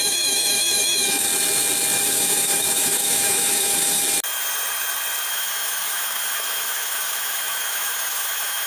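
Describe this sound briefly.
Kollsman servo altimeter's small servo motor and gear train running, driving the pointer and drum counter to follow the synchro input. First comes a run of light clicks.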